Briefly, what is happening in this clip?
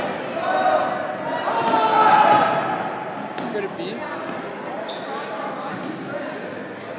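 Dodgeballs bouncing and smacking on a gym floor during play, a few sharp impacts standing out, with voices calling out across the hall.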